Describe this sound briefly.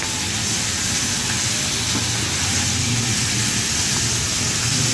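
Sliced onions sizzling in a frying pan over a portable gas stove, with a few light clicks of a wooden spatula stirring them.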